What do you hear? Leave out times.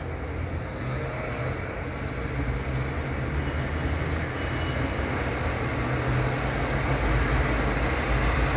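Road traffic in rain: a steady low engine rumble with tyre and rain hiss off wet roads, slowly growing louder.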